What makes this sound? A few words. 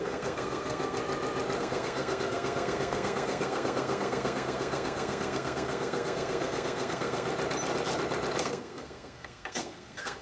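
sewing machine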